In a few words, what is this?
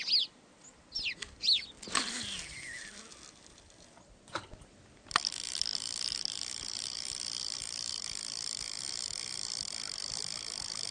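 mosquito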